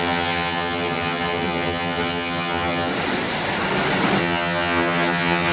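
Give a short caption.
Gauge 1 live-steam model of an LSWR Adams Radial tank locomotive running on its track.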